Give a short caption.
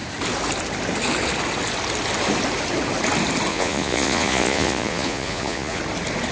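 Small lake waves lapping and splashing against the shore, a steady wash of water with irregular little splashes.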